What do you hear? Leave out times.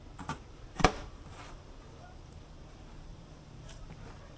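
A kitchen knife chopping raw chicken backs into bite-size pieces on a plastic cutting board: irregular knocks of the blade on the board.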